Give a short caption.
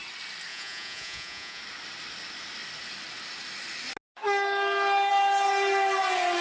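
Toy trains running on plastic track.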